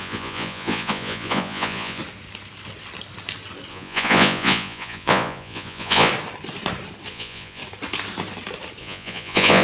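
Bubble wrap crinkling and crackling as hands handle and unwrap a boxed package. There are several louder crackles about four to six seconds in, and one near the end.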